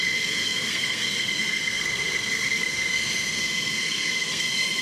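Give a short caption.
F-15 fighter jets' turbofan engines idling on the ground: a steady high whine over a loud rushing roar. The tone shifts abruptly a few times as different jets are heard.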